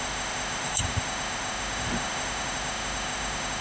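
A single sharp computer mouse click about a second in, over a steady faint hiss.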